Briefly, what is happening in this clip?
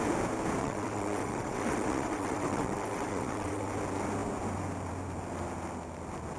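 Motorcycle engine running steadily under way, heard from the handlebars over heavy wind and road rush.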